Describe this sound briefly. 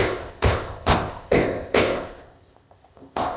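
A hammer taps repeatedly on wood, driving a glued floor nosing board tight against the floorboards.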